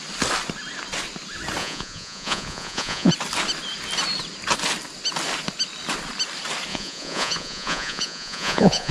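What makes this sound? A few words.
footsteps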